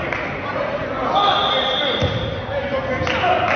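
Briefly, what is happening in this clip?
Volleyball bounced several times on a hardwood gym floor.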